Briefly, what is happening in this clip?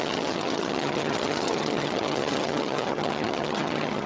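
Boeing 737-800's two CFM56-7B jet engines running steadily at idle while the airliner stands on the runway before take-off. It is an even roar with no spool-up, mixed with wind on the microphone.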